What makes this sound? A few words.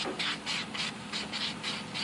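nail file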